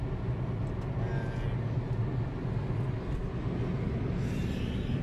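Steady low rumble of road and engine noise inside the cabin of a moving Toyota Corolla.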